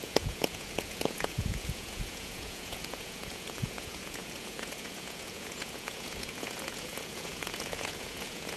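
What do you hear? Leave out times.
Steady rain falling, with individual drops landing as sharp clicks over an even hiss.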